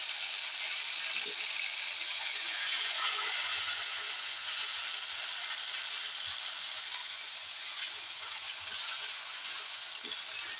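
Freshly ground sesame paste sizzling in hot oil in a steel kadai as a flat metal spatula spreads and stirs it: a steady frying hiss that eases off slightly, with faint scrapes of the spatula.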